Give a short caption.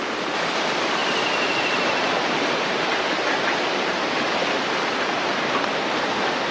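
Steady rush of fast-flowing river water.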